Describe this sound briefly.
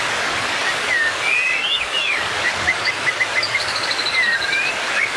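White-rumped shama singing: varied whistled phrases and quick chirps.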